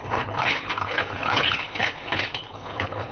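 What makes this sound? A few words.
plastic blocks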